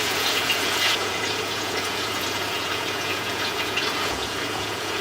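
Marinated chicken pieces sizzling steadily in hot oil in a metal pot, with a faint tap or two of metal tongs.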